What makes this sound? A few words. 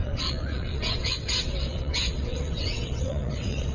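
animal calls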